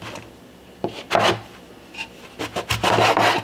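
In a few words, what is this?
bench scraper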